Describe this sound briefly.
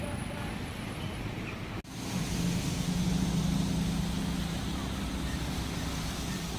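Motor scooter engines running one after another as the bikes wade through a flooded street, with water sloshing and splashing around their wheels.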